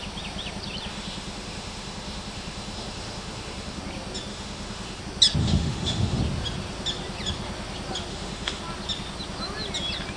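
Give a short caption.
Small birds chirping, with many short, high chirps scattered throughout over a steady low background hum.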